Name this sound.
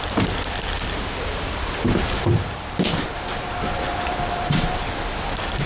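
footsteps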